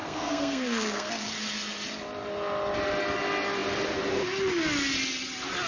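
1970s Formula One car engines at racing revs, car after car. The pitch drops steeply about a second in and again around five seconds as they come off the throttle into corners, then climbs again near the end as they accelerate away.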